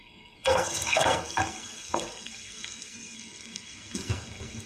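Raw mutton pieces dropped into hot oil in a wok, sizzling suddenly about half a second in, with a few knocks as the pieces land, then settling into a steady frying hiss.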